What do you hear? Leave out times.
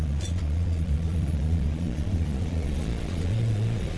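Vehicle engines accelerating away from a green light, heard as a low rumble inside a van's cab, the pitch rising and falling back a few times as it speeds up. A few sharp clicks stand out above it.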